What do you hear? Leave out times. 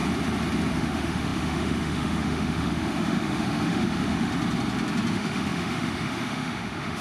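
Diesel engine of heavy road-construction machinery running steadily.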